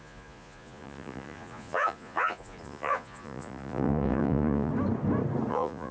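A dog barks three times in quick succession, then a loud low rumble of thunder rolls in about four seconds in, with a couple more barks over it.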